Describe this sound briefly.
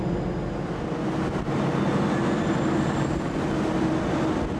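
Ship-mounted Liebherr hydraulic excavator working, a steady machinery drone with a rushing noise.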